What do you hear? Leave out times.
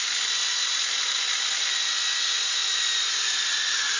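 Cut-off saw on a spiral tube mill cutting through the spiral-welded perforated stainless steel tube.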